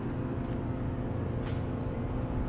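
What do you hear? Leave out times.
An engine running steadily at constant speed.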